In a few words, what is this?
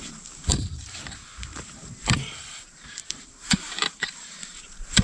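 mattock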